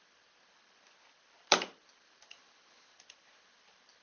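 Clicking at a computer as the screen is navigated: one sharp click a little under two seconds in, then four fainter clicks in two quick pairs.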